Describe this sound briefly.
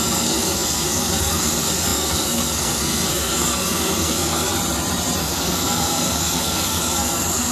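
Steady hiss of a forced blast of air and flame into glowing charcoal heating a clay crucible to melt gold.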